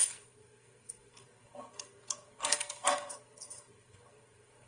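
A few short clicks and light rattles, the loudest two close together about halfway through, over a faint steady hum.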